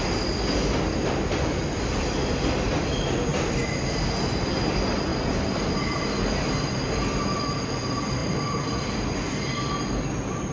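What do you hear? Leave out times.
New York City subway train moving along the track with wheel squeal: several thin high squealing tones come and go over a steady rumble.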